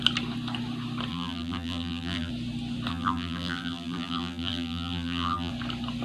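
Close-up eating sounds: chewing and small crisp crackles as fried chive-filled rolls are bitten and torn apart by hand, with a couple of sharper clicks. A steady low hum runs underneath.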